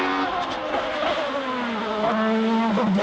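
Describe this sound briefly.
Reynard K02 Formula 3000 single-seater's engine at high revs on a hill-climb run, its pitch stepping up and down.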